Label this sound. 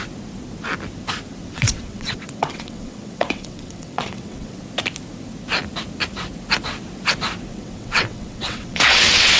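footsteps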